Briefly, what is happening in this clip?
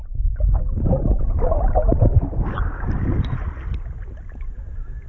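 Choppy water sloshing and gurgling at the surface, heard from a camera dipping in and out of the water. There is a steady low rumble with many small splashes and knocks.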